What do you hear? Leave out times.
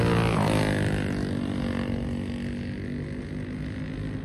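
Dirt-track racing kart engine running hard at speed, its note rising and falling as it laps. Several times the engine passes close by, swelling in loudness with the pitch sweeping down as it goes past.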